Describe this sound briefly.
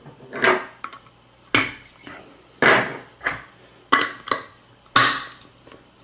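A Mugen CF-48 center cap being pressed into and worked out of an alloy wheel's center bore by hand.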